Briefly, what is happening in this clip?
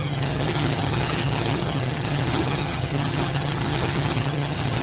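Loud howl of a modified multi-engine tractor-pulling tractor, billed at 10,500 hp, running steadily after start-up, with a few brief changes in pitch from small throttle blips.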